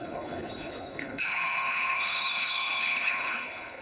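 Gymnasium scoreboard buzzer sounding once, a loud steady buzz of about two seconds starting about one and a half seconds in, over crowd chatter in the hall.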